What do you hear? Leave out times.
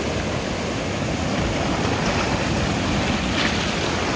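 Ocean surf breaking and washing over shoreline rocks.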